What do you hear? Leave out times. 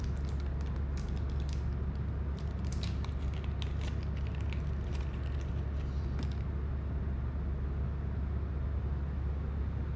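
Steady low hum.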